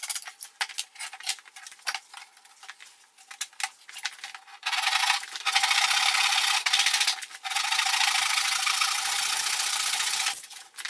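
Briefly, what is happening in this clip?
Lengths of 2x4 lumber handled and set down on a workbench: a string of scattered knocks and clatters.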